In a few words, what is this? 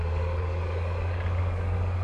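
vehicle engine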